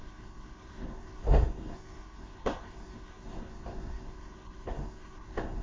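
Five sharp knocks on sheet metal, about one a second, over a steady low rumble.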